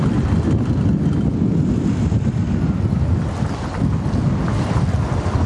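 Cars in a motorcade driving past, their engine and tyre noise mixed with heavy wind buffeting on the microphone, a steady rumble throughout.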